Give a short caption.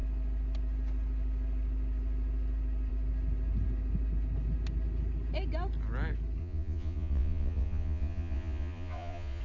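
Pickup truck engine idling steadily throughout, a constant low hum. Brief indistinct voices and handling noises now and then.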